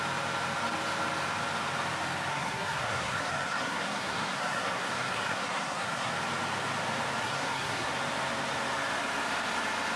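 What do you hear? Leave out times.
Combine harvester working in spring wheat, heard from inside a cab: a steady machinery drone with several held tones.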